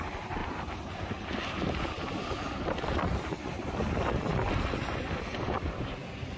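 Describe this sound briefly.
Gusty wind buffeting the microphone, with highway traffic going by.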